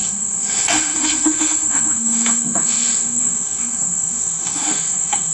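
Crickets chirring steadily in a high, even drone, with a few faint clicks and taps from hands handling the muffler support bracket, the sharpest about a second in.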